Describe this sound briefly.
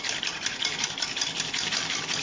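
Metal balloon whisk beaten fast through thinned yogurt in a bowl.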